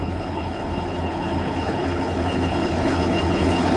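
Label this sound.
locomotive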